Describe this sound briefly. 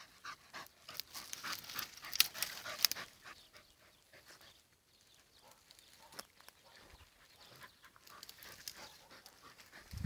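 Podenco hunting dogs panting while working through dry scrub, with brittle twigs and brush crackling and rustling throughout.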